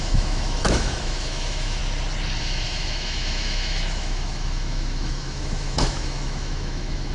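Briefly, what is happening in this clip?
Several sharp clicks and knocks over a steady low hum.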